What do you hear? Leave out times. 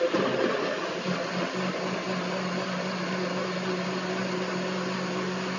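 NutriBullet blender motor running steadily at full speed, blending watermelon rinds with water into juice.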